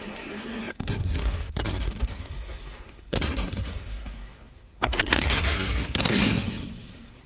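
A series of five loud blasts, about one to two seconds apart, each coming in suddenly and trailing off in a rumble: film battle effects of explosions or artillery.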